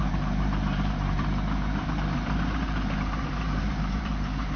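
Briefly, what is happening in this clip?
Diesel engine of an old tracked excavator running steadily as it digs.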